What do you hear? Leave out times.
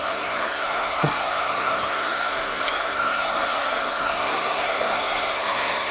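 Small handheld heat gun switched on and running steadily, blowing hot air to shrink a shrink-wrap sleeve around a sublimation mug.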